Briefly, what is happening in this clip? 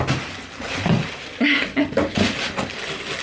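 Cardboard box flaps being pulled open and handled: a run of irregular knocks, scrapes and rustles.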